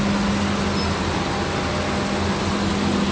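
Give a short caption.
Car park and road traffic noise.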